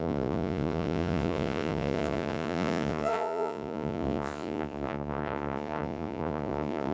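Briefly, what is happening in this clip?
Tait 'Red Rattler' heritage electric train running close past.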